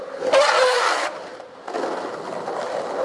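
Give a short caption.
Skateboard wheels rolling over rough concrete and asphalt, a steady gritty rumble, broken by several sharp clacks of the board striking the ground.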